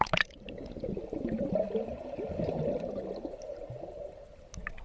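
A splash as the camera plunges into swimming-pool water, then muffled underwater sound with bubbling gurgles. Sharp splashy noises return near the end.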